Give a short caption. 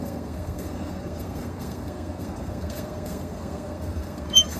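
Steady low rumble of background noise under faint wet chewing and mouth clicks from eating rice and curry by hand.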